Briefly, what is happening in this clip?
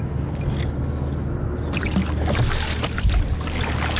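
Kayak paddle strokes in the sea: the blade dips and splashes.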